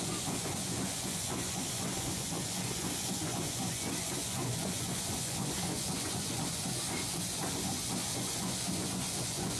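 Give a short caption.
Steam locomotive hissing steadily over the low rumble of the train.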